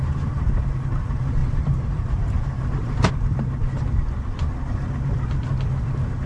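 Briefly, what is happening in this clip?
Boat engine running steadily with a constant low hum.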